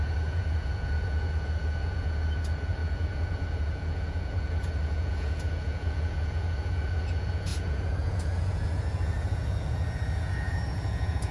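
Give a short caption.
A freight train's EMD two-stroke diesel locomotives passing close by: a loud, steady low engine rumble with a steady high whine over it and scattered sharp clicks.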